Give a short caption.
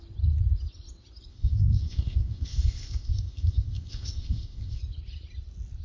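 Eurasian tree sparrows chirping in many short, scattered calls, thickest in the first two-thirds. Intermittent low rumbling bursts are the loudest sounds.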